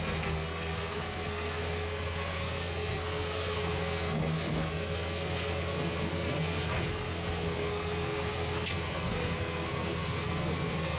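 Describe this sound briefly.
Komatsu PC56-7 mini excavator's diesel engine running steadily while the machine is worked, with a few separate knocks and clanks.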